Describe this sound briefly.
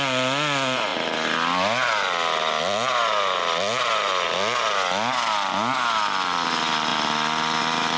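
Two-stroke chainsaw cutting through ice, its engine note rising and falling continually as the chain works in the cut.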